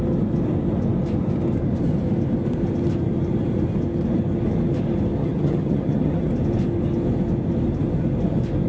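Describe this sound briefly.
Jet airliner cabin noise heard from a window seat: a steady engine and airflow roar with a constant droning hum.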